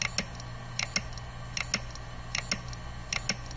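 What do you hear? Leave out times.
Failing Seagate Barracuda 1 TB hard drive in an Iomega external enclosure spinning up with a rising whine.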